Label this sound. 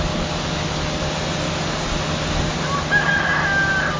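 bird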